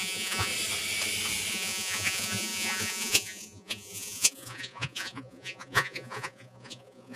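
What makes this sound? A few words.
bubble gun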